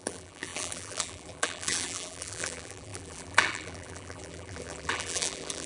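A spoon stirring and scraping boiled black chickpeas in masala in an aluminium pressure cooker, with irregular knocks against the pot about once a second over a faint sizzle. This is the bhuna stage: the cooked chickpeas are being fried dry in oil after the cooking water has evaporated.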